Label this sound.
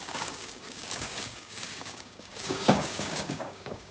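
packaging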